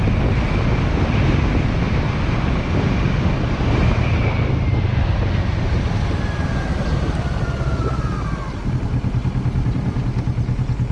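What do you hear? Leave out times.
Motorcycle engine running under way, with wind rushing past.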